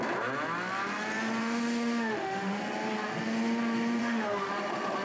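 Mondial ProMaster 1500 blender motor switched on at low speed, spinning up within about a second, then running under the load of frozen açaí and bananas, its pitch dipping briefly twice.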